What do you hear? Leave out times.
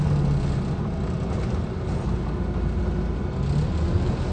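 Scania OmniCity bus's diesel engine and drivetrain heard from inside the passenger saloon while the bus drives, with tyre and road noise; the low engine note rises and falls a little as it pulls.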